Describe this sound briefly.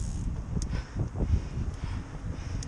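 Wind buffeting an action camera's microphone while a bicycle is ridden along a road, giving an uneven low rumble with a few faint ticks.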